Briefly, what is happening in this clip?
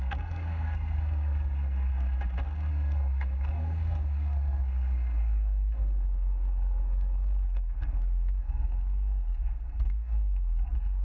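Suzuki 250 QuadSport ATV riding over grass, picked up at the front suspension: its single-cylinder engine running under a heavy low rumble of wind and vibration, with rattling.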